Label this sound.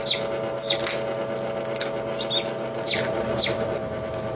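chick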